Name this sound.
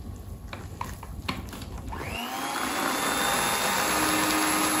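hand mixer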